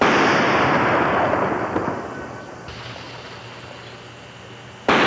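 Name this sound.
firecracker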